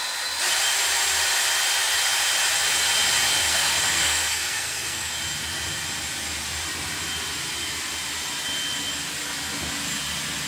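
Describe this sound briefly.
Cordless drill with a hole saw cutting a hole through a shower wall panel.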